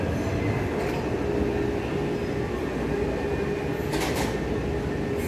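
Taipei Metro C301 train at the platform just after its doors close, its motors and wheels giving a steady rumble with a tone that creeps slightly higher as it begins to move off. Two short hisses come near the end.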